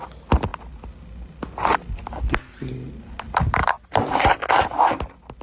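Handling noise of a phone being moved about: rustling and scraping with a run of sharp clicks and knocks, in three clusters.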